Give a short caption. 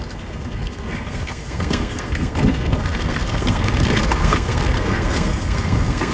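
Mountain bike ridden fast down a dirt and wooden-boardwalk trail: wind rumbling on the camera microphone mixed with tyre and bike rattle.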